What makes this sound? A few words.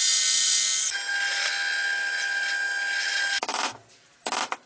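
power tool, chisel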